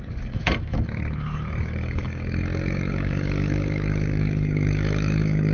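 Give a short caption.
A boat engine running steadily.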